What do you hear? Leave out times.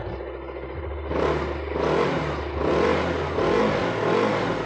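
KTM Duke 200's single-cylinder engine idling steadily.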